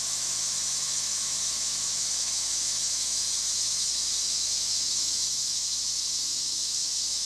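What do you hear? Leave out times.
Loud, steady chorus of crickets and cicadas, a dense high-pitched buzz that runs without a break.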